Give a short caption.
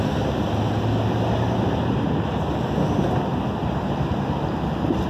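Diesel freight locomotives running as the train moves off, a low engine hum under wind noise on the microphone, fading slowly as it gets farther away.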